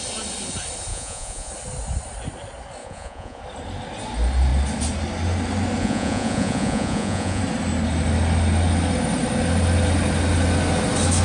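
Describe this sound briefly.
Class 156 Sprinter diesel multiple unit pulling out of the station.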